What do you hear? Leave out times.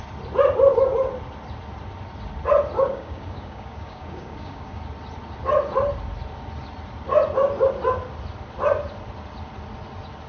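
A dog barking in several short runs of quick barks.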